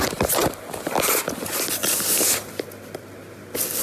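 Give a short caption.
Quick crackling and crunching of cardboard as a cat moves about inside a cardboard box, in two flurries with a short lull between them.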